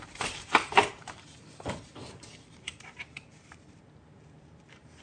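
Printed paper sheets rustling as they are handled, with two sharp clicks about a second in from a clipboard's metal spring clip, then a few lighter clicks before it goes quiet.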